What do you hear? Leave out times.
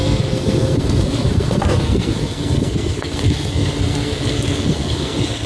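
Wind buffeting the microphone outdoors, a fluctuating low rumble.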